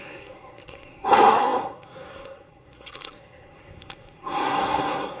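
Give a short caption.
A man's forceful breaths and exhales while he holds flexed poses, about five separate bursts with quiet gaps between them.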